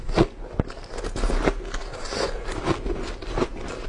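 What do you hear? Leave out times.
Refrozen shaved ice being crunched and chewed: a dense, irregular run of sharp crackling crunches.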